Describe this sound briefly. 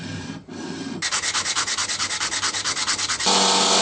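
Hand file scraping across the edge of a steel hex nut held in a vise: a long scrape.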